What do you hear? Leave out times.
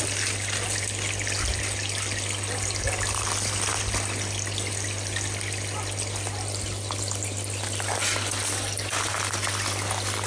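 Water trickling and pouring steadily into a garden pond from a pipe outlet, with small irregular splashes. A steady low hum runs underneath.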